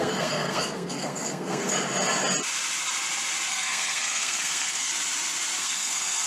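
Handling and knocking for about two and a half seconds, then a handheld drill spins an inside-out sanding belt looped around a wooden mast, a steady high whirring hiss.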